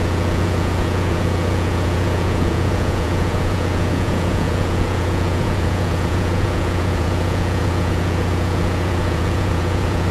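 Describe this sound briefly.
An engine running steadily at an even speed, a constant low drone, while steel cable winds back onto a winch drum under tension.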